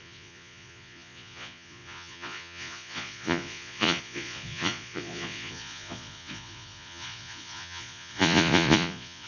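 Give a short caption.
Minced beef sizzling as it fries in a stainless-steel pan, stirred and scraped with a wooden spoon; the sizzle starts suddenly as the meat goes into the hot pan.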